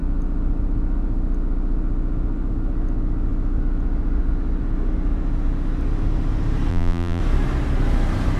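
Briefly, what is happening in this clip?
Hot air rework station blowing onto a phone circuit board to reflow the solder under a new power-amplifier chip. Its motor hums steadily.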